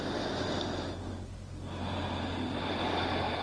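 A woman's audible yoga breathing while holding a seated stretch: a short breath of about a second, then a longer, drawn-out breath starting about one and a half seconds in.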